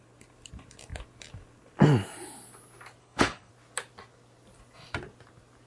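Vinyl aquarium tubing being forced onto the plastic hose connectors of a canister filter: scattered light clicks and knocks of plastic and tubing being handled, with one louder, briefly falling-pitched burst about two seconds in.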